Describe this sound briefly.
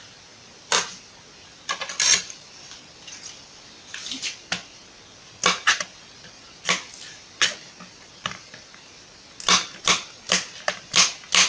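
Kitchen knife slicing a cucumber into rounds on a cutting board.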